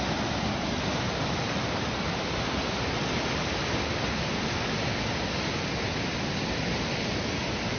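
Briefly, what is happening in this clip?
A river in spate after heavy storms, muddy floodwater rushing over rocks and a low weir as it starts to fall. A steady, even rush of churning whitewater.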